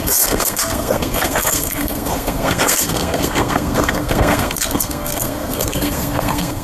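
A person slurping and chewing spicy Chinese-made Buldak-style 'turkey' instant noodles, a run of irregular wet slurps and chewing smacks, over a faint steady hum.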